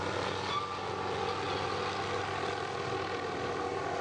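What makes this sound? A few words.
helicopter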